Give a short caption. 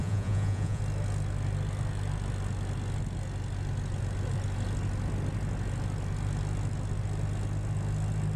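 Bus engine running with steady road noise, heard from inside the moving bus.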